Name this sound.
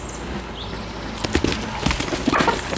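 goat hooves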